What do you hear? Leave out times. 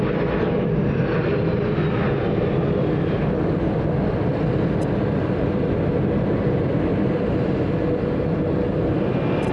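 A Boeing 717's twin rear-mounted jet engines running loud and steady on the runway, with thrust reversers deployed on the landing rollout.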